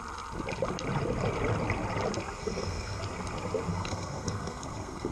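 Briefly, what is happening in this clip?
Muffled underwater sound inside a GoPro's waterproof housing.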